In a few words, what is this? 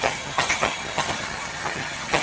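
train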